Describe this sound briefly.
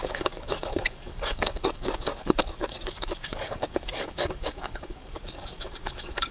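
Close-up eating sounds: chewing and mouth smacking, with chopsticks scraping and clicking against the ceramic bowl as rice is pushed into the mouth.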